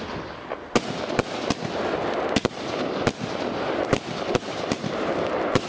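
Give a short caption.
A 500 g, 30-shot consumer fireworks cake firing.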